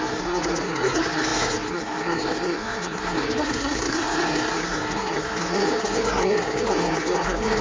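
Case IH 1056 XL tractor's six-cylinder diesel engine running under load while pulling a harrow, heard from inside the cab. The engine note wavers, sagging briefly about three seconds in, then climbing back.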